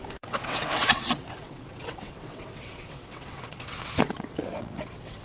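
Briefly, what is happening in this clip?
Paper and cardboard perfume packaging being handled: rustling as a box is opened and a cylindrical case and glass bottle are taken out, with a few light taps and clicks.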